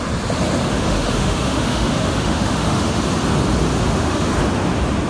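Ocean shorebreak surf breaking and washing up the sand, a steady rushing noise, with wind rumbling on the microphone.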